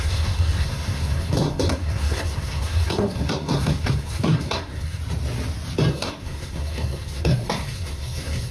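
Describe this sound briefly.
Fried rice stir-fried in a hot carbon-steel wok: egg and rice sizzle in the oil while a metal ladle scrapes and knocks against the wok again and again. A steady low rumble from the gas wok burner runs underneath.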